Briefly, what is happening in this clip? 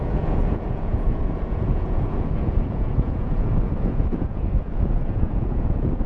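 Motorcycle engine running while riding in traffic.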